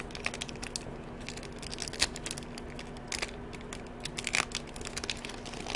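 Foil trading-card booster pack crinkling and tearing as it is opened by hand. A dense run of crackles comes first, then a brief lull and a few sharper single crackles about a second apart.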